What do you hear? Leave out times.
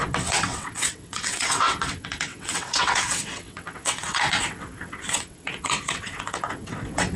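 A small cardboard cosmetics box being handled and opened by hand: irregular clicks, taps and rustles of card.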